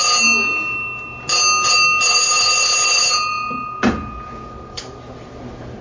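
Station departure bell ringing in two spells, the second stopping about three seconds in, signalling that the cable car is about to leave. A single thump follows about three and a half seconds in.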